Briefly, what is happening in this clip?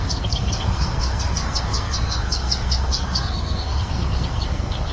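Birds calling in the open air, with several runs of rapid, high-pitched repeated notes and scattered chirps between them. Under the birds is a steady low rumble of wind on the microphone.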